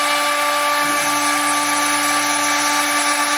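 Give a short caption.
CNC router spindle cutting 3/4-inch pine with an end mill during a 3D machining job: a steady whine with several held tones over a constant cutting hiss.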